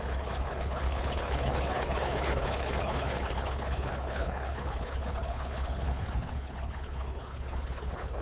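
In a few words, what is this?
truck engine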